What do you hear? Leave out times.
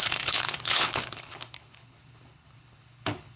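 Plastic and foil wrapping being torn off and crinkled while a 2023 Panini Chronicles Racing hobby box of trading cards and its packs are opened, in irregular rustling spells with a few sharp cardboard taps.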